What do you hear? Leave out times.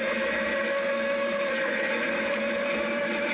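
Zero DSR electric motorcycle's motor whining as it rides along a gravel road.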